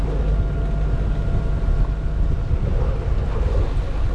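Sailboat under way: wind buffeting the microphone and water rushing along the hull over a steady low rumble.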